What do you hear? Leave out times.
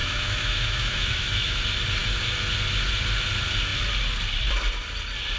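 Go-kart engine heard onboard.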